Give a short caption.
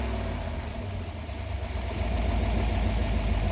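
1957 Ford engine idling and being revved several times, its pitch rising and falling with each blip of the throttle.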